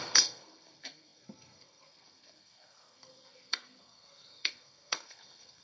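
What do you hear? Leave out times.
Spoonful of flour-and-egg batter frying in hot oil in a karahi.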